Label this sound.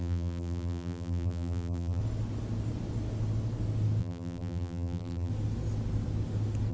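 thunder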